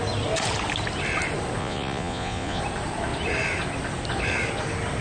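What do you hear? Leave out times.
Crows cawing over and over.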